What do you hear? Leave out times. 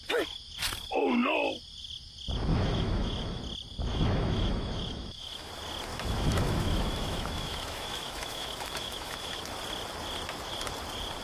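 Insects chirring steadily in a high, pulsing band throughout.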